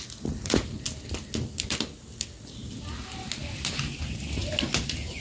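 Wood fire crackling under a cauldron: irregular sharp pops and snaps, the loudest about a second in.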